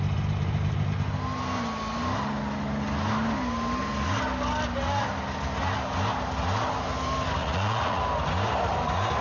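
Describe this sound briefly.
Snowmobile engines running.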